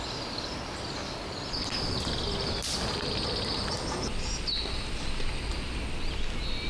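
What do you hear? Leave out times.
Wild birds chirping over a quiet outdoor background.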